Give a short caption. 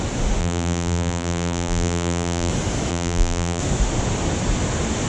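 Waterfall and the rocky stream below it, rushing water making a loud, even wash of noise that holds steady.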